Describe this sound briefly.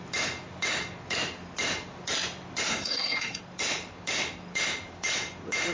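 Hand hammer beating hot lawnmower-blade steel on an anvil.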